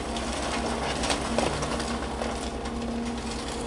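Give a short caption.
Excavator's diesel engine running steadily while it loads demolition debris.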